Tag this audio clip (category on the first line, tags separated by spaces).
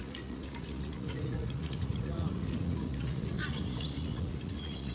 Soundscapes > Nature
alice-holt-forest artistic-intervention data-to-sound Dendrophone field-recording modified-soundscape phenological-recording raspberry-pi weather-data